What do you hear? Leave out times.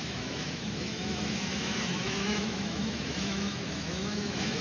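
A pack of 85cc two-stroke dirt bikes racing, their engines revving up and down over and over, echoing in an indoor arena.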